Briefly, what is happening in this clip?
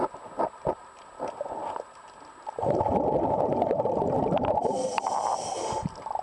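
Water noise picked up underwater by a camera: scattered crackling clicks throughout.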